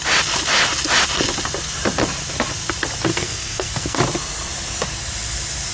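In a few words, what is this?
spray bottle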